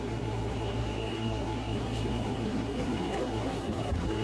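Window air-conditioning unit running with a steady hum and a thin high whine, growing louder toward the end. A couple of soft knocks about four seconds in.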